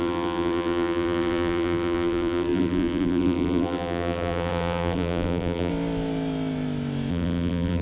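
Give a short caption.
2016 Yamaha R1's inline-four with a cat-delete exhaust, heard onboard at track speed.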